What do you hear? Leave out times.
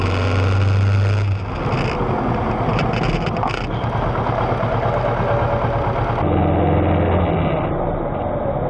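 A vehicle's engine running steadily under road and wind noise.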